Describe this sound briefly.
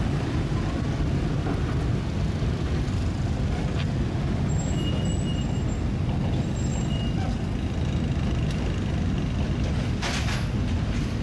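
A steady low engine rumble.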